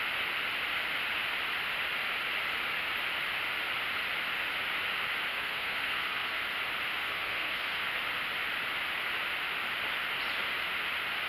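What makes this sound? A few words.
spatula and pot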